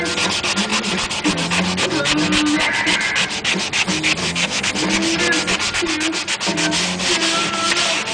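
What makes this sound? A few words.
sandpaper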